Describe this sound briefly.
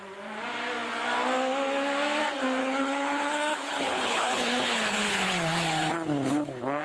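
Rally cars driven flat out on a tarmac stage: a BMW 3 Series rally car's engine revs hard, its pitch climbing through each gear and dropping on the lift-offs and braking.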